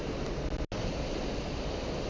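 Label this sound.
river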